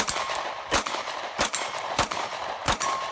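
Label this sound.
pistol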